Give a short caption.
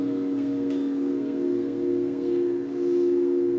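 Singing bowls ringing in long sustained tones that pulse slowly.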